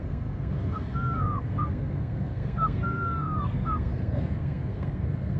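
A bird calling twice, about two seconds apart. Each call is three clear whistled notes: a short one, a longer one that slides down, then another short one. A steady low rumble runs underneath.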